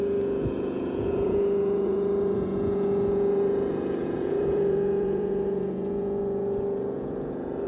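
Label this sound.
RC car motor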